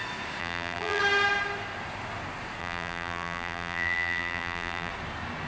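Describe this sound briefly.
End-cab diesel switcher locomotive running slowly with freight cars.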